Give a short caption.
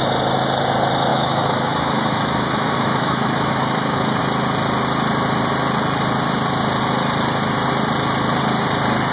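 Gas engine of a pressure washer running steadily at constant speed.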